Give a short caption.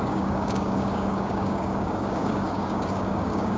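Steady roar of jet airliner engines.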